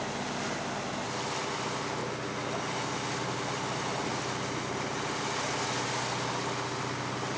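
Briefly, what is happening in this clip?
Steady hum of the motor boat's engine underway, with water and wind noise.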